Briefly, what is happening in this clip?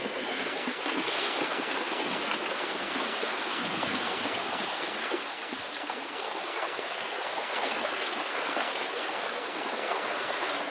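Swollen, fast-running creek rushing steadily around wading legs.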